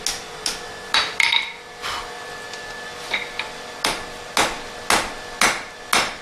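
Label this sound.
hammer and anvil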